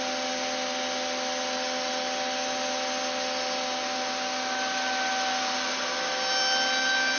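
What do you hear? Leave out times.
2.2 kW CNC router spindle driving a CMT 60 mm spoilboard surfacing cutter at 12,000 rpm, skimming the face of an oak board flat: a loud, steady cutting noise with a steady whine underneath. It swells louder with a high ringing several times.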